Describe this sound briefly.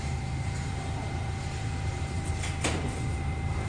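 A stationary R68 subway train hums steadily at the platform.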